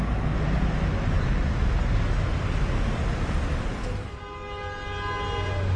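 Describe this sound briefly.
Busy city street traffic noise.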